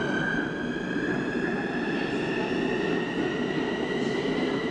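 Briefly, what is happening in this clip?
Keikyu electric train pulling out.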